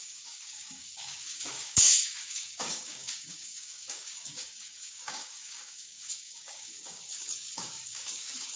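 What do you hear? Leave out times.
Hands kneading and squeezing damp fermented-corn dough in a stainless steel bowl.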